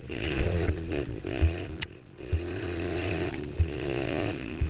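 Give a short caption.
Youth racing quad's (ATV) engine heard from onboard, its pitch rising and falling as the rider works the throttle, with clattering knocks as the machine bounces over the rough dirt trail.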